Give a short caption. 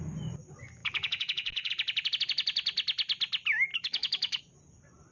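Olive-winged bulbul (kapas tembak) singing its fast, rolling 'ngebren' trill.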